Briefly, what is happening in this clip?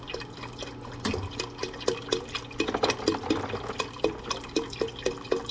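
Chicken stock poured from a carton spout into a stainless steel stockpot of broth, glugging and splashing.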